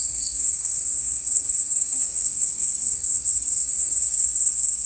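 Crickets trilling steadily, a continuous high-pitched chirring with a fast, even pulse.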